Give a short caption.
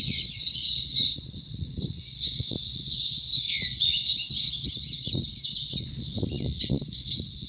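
Small birds chirping and singing continuously in quick, overlapping calls.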